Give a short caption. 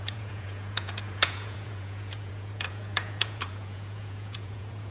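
About a dozen light, sharp clicks and taps at irregular intervals, from hand tools and engine parts being handled during an engine rebuild, over a steady low hum.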